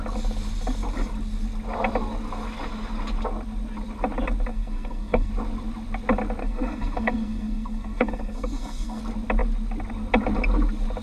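Outboard motor running steadily at low speed, with water washing against the hull and wind on the microphone. Scattered sharp clicks and knocks come through the whole time.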